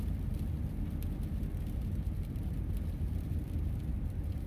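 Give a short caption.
Steady low road rumble heard from inside a moving car, the tyres and engine droning evenly at highway speed.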